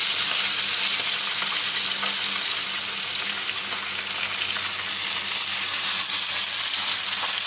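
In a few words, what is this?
frying fish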